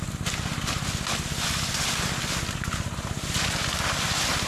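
A steady, evenly pulsing low motor drone, with rustling and a few sharp snaps of dry vegetation as people push through brush.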